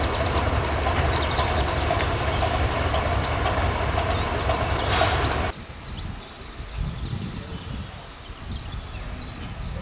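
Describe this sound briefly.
Class 31 diesel locomotive's English Electric V12 engine running with a steady drone and a thin high whine.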